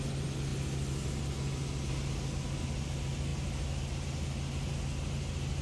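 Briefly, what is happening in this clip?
Helicopter in flight, heard from on board: the rotor and engine make a loud, steady low hum over a rumble.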